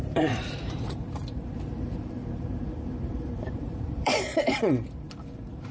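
Short wordless vocal sounds that fall in pitch: one about half a second in, then a quick, louder cluster of three or four near four and a half seconds in. A steady low rumble runs underneath.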